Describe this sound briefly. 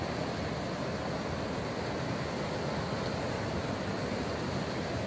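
River in flood, peat-brown water rushing fast through rocky rapids: a steady, loud, unbroken noise of white water.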